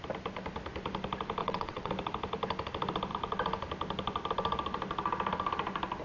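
Hand-cranked pasta machine's rollers and gears turning as a sheet of dough is fed through at the widest setting, making a fast, even clicking. The clicking stops near the end, followed by a single click.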